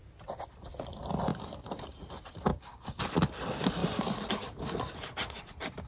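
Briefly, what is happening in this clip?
Tomica die-cast toy trucks and buses being pushed along a wooden floor and handled: rolling, scraping and clicking of the small models in irregular stretches with short pauses.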